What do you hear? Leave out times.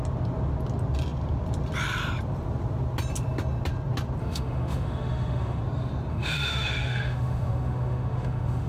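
Steady low road-and-engine rumble of a vehicle driving at highway speed, heard from inside the cabin.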